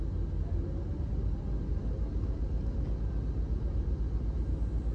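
Volvo excavator's diesel engine running steadily with a low, even rumble.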